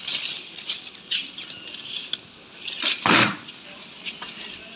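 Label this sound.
whoosh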